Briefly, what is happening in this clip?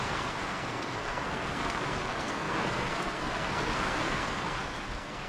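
Heavy rain falling steadily: an even, dense hiss.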